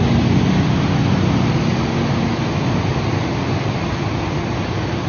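Steady hum of distant city traffic.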